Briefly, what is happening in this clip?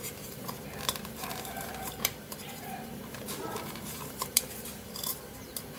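Metal spoon crushing aspirin tablets in a bowl: irregular sharp clicks and scraping of the spoon against the bowl as the tablets break into powder.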